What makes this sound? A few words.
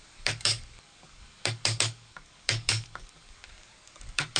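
woodworking hand tools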